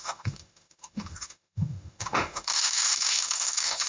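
Foil trading-card pack wrapper being torn open and crinkled by hand: faint small rustles at first, then about two seconds of dense crinkling and tearing starting around halfway through.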